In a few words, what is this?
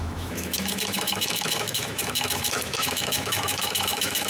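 ratchet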